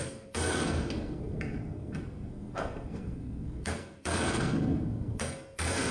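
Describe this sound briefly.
Hammer blows on a hand impact driver (shock driver) to break loose the T40 Torx bolts on a ZF5HP24 transmission case.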